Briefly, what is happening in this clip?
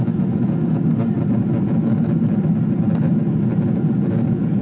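Steady low cabin noise of a Boeing 777-200 climbing out after takeoff: engine and airflow noise heard from inside the passenger cabin, constant in level throughout.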